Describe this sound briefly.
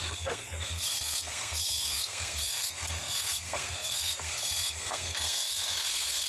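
Wooden boards scraping and knocking as they are clamped and handled.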